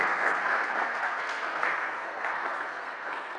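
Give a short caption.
Audience applauding.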